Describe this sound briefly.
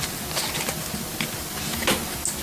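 Pokémon trading cards handled in the hand as they are flipped through.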